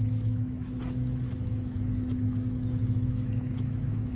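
Steady low mechanical hum, one held tone with a fainter higher overtone, over an uneven low rumble.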